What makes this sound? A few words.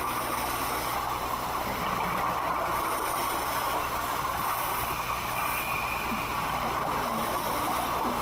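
scuba bubbles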